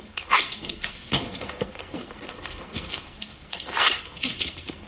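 Cardboard trading-card hanger box handled and worked open by hand: irregular taps, scrapes and rustles of the cardboard, with a few sharper clicks.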